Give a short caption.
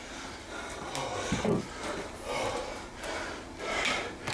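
Handling noise of a camera being picked up and moved.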